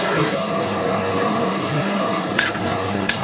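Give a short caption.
Planer/jointer running with a steady machine hum while timber is fed over its cutterhead. A harsher, brighter cutting noise comes through while the board is being cut.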